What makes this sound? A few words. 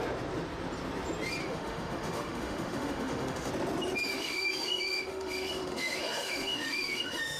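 diesel locomotive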